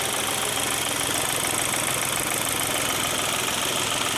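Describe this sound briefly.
Volkswagen diesel engine, its fuel pump just refitted after the pump's broken mount was repaired, running steadily.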